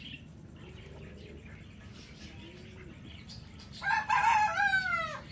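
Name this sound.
rooster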